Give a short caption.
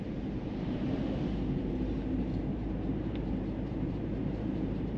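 Steady road and engine noise heard inside a moving car's cabin: a continuous low rumble of tyres and engine at cruising speed.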